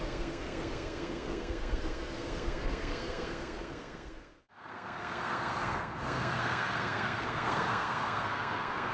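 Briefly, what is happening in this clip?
Jet airliner noise in two parts.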